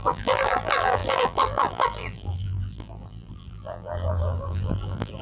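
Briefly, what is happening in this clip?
Animal calls.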